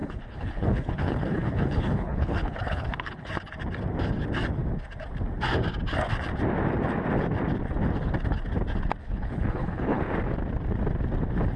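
Wind buffeting the microphone and tyres rumbling over a dirt trail during a fast descent on a GT DHi downhill mountain bike. A cluster of sharp clacks and rattles from the bike comes through about halfway in.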